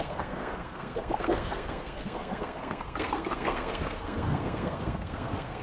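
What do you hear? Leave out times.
Wind buffeting the microphone over water sloshing around a small boat, with scattered light knocks and splashes.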